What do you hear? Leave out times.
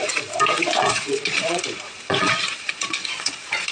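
Small dried anchovies (bolinao daing) sizzling as they fry in hot oil in a nonstick pan. A spatula stirs them, scraping and tapping against the pan many times.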